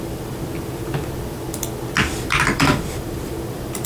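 Computer keyboard keystrokes: a few faint clicks, then a quick burst of several sharper key taps about two to three seconds in, over a faint steady hum.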